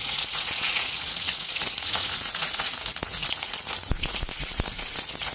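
Chopped onion pieces sizzling steadily in hot refined oil, with many fine crackles.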